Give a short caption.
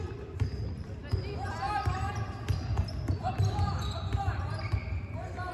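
A basketball bouncing on a hardwood gym floor during play, with players and spectators calling out. Short high squeaks and tones come and go through it.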